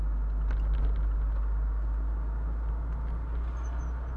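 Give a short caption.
Car driving along a road: steady low engine and road rumble.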